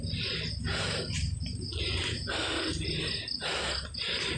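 Crickets chirring steadily in a high, thin tone, under rough swishing noises that come about twice a second.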